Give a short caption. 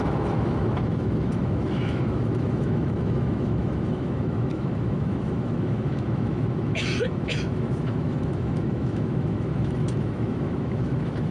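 Steady cabin noise of an Airbus A330-200 climbing after takeoff.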